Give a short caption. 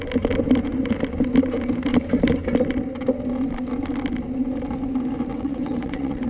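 A 29er full-suspension mountain bike being ridden along a dirt trail: a steady hum from the moving bike, with rumble and scattered knocks and rattles from the rough ground.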